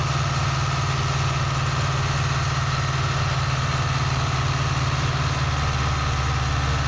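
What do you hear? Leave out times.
Deutz-Fahr DX 3.65 tractor's 70 hp air-cooled Deutz diesel running steadily, heard from inside the cab while it drives a Pöttinger NovaDisc 265 disc mower, with a steady whine over the engine. Its low drone changes a few times.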